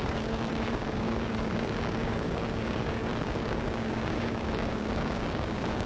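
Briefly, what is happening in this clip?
Camera drone's propellers and motors running steadily in flight, a constant buzzing hum heard close up from the drone's own camera, with wind noise on the microphone.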